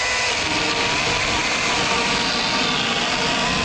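Echo DCS-2500T 56-volt battery chainsaw running with a steady electric-motor whine that wavers in pitch, its 12-inch bar chain cutting a 4x6 wooden post.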